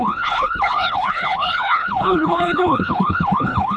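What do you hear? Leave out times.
Ambulance siren in a fast yelp.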